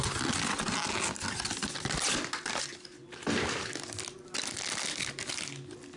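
Shiny black plastic bag crinkling and crackling as it is handled and opened, busiest in the first half and dying down near the end.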